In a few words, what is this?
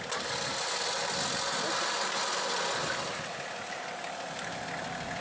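SUV engine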